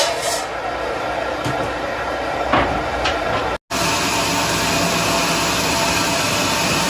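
Band sawmill machinery running with a steady rushing noise while a heavy log is shifted on the saw carriage. There is a single sharp knock about two and a half seconds in, and the sound cuts out for a moment just after four seconds before the steady running resumes.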